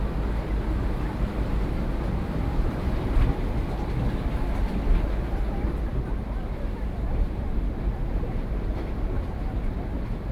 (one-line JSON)
{"title": "璜港漁港, 萬壽里 Jinshan District - At the quayside", "date": "2012-07-11 08:16:00", "description": "At the quayside, sound of the waves\nZoom H4n+Rode NT4(soundmap 20120711-28 )", "latitude": "25.23", "longitude": "121.65", "altitude": "7", "timezone": "Asia/Taipei"}